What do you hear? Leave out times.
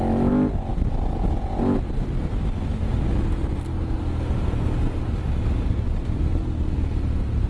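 KTM 1190 Adventure R's V-twin engine riding off, its Akrapovic muffler running with the baffles removed.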